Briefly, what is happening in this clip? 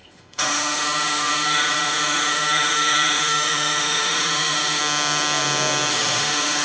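RockBros A8 cordless electric mini pump running with a steady buzz while inflating a fat e-bike tyre.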